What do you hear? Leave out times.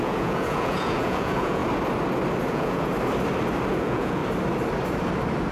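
R46 subway train pulling out of an underground station.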